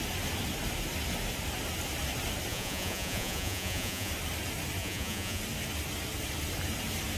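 Water rushing and churning without a break, an even noise with a deep rumble underneath.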